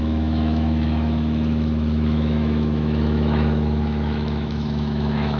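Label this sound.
engine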